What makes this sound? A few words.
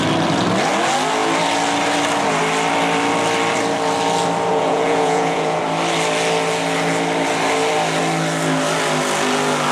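truck engine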